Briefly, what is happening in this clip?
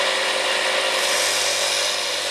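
An Einhell bench grinder runs with a low motor hum while the edge of a steel axe blade is ground against its wheel.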